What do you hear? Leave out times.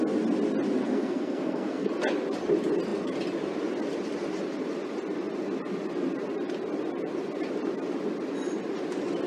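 Tram running on its rails, a steady rumble heard from inside the car.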